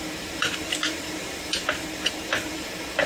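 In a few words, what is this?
hand tool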